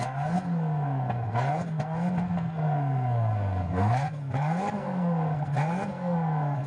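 The supercharged 1.8-litre four-cylinder of a Toyota Yaris GRMN being free-revved at standstill, heard at the exhaust tip. There are about six quick throttle blips, each rising fast and falling away slowly.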